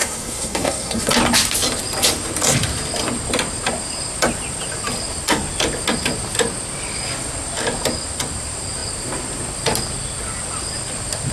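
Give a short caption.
A steady high insect drone.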